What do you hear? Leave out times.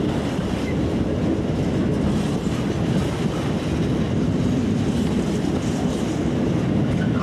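Freight train of empty container flat wagons rolling past close by: a steady, loud rumble and clatter of wheels on the rails.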